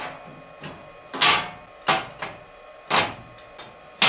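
Laser-cut stainless steel sheet parts (table stiffening ribs) clanking against a perforated stainless sheet as they are set down and slotted in: a series of sharp metallic knocks about a second apart, the loudest about one and a half seconds in.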